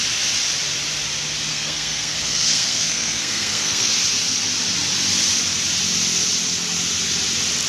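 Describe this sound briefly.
Steady hiss of heavy rain and of tyres spraying through water on a wet road as traffic passes, with the low hum of bus and car engines going by.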